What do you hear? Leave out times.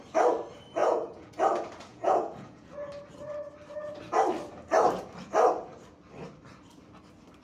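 Dogs barking in a shelter kennel block: sharp barks in repeated bursts, with a brief whine in between.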